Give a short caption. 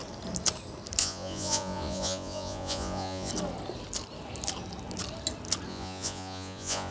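Close-up chewing and wet mouth sounds of a person eating rice mixed with curry by hand.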